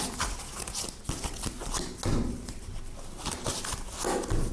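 A deck of tarot cards being shuffled and handled: light card rustling with a string of sharp snaps, the loudest about four seconds in.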